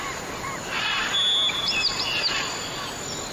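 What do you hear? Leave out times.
Wild birds calling.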